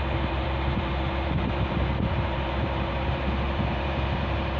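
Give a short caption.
Small fishing boat's engine running steadily at a constant note, over a haze of wind and water noise, with a few brief knocks.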